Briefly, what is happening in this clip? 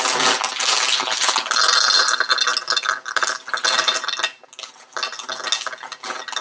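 Round pretzels poured from a plastic bag into a small measuring cup: a dense rattle of many small clicks and clatters.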